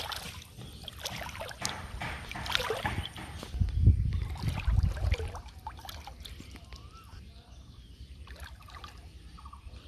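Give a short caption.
Shallow muddy water sloshing and splashing in irregular bursts as hands grope through it for fish.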